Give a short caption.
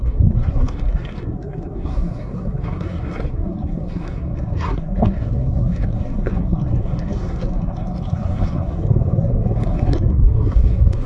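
Water lapping against the hull of a small outrigger boat under a steady low rumble.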